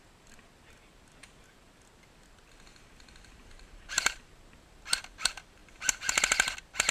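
Airsoft electric guns firing short full-auto bursts: a rapid rattle of evenly spaced clicking shots, each burst under half a second. The bursts start about three and a half seconds in and come more and more closely together toward the end.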